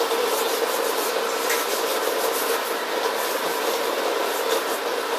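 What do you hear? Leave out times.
Bristle paintbrush scrubbing a coating onto a corrugated sheet, in short scratchy strokes, over a steady background hum.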